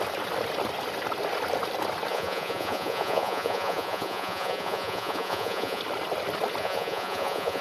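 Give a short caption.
Small mountain stream cascading over mossy rocks and splashing into a shallow rock pool: a steady, even rush of falling and churning water.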